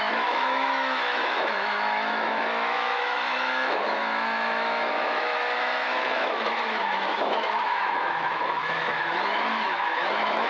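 Race car engine heard from inside the cabin, revving hard with the pitch climbing and then dropping sharply at each gear change, about three times. The revs fall and waver in the last few seconds. A steady high whine and road noise run underneath.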